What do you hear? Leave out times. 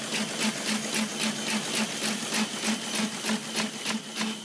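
Zahoransky ET120 4-axis CNC brush drilling and filling machine running: a rapid, even mechanical clatter of its working strokes over a steady hum.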